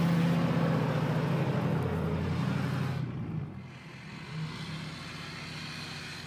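Truck engine revving hard under load as a stuck pickup is pulled out of sand, then dropping back to a lower, steady running level about three seconds in.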